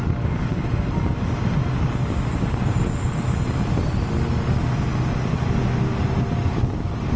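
Honda Goldwing motorcycle with sidecar cruising at steady road speed: continuous low engine and road noise mixed with wind rush.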